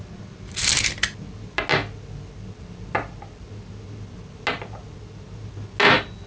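Small steel rivets clicking as they are handled and set down on a wooden workbench: a quick cluster of clicks about half a second in, then four single taps spaced a second or more apart, the last the loudest.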